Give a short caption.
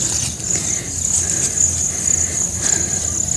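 Insects chirring in a steady, high, unbroken drone over faint outdoor background noise.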